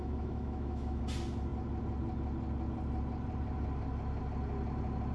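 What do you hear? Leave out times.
Cummins ISC diesel engine and Allison automatic transmission of a 2001 New Flyer D30LF city bus, heard from inside the cabin: a steady low drone.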